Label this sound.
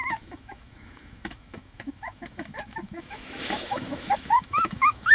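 puppy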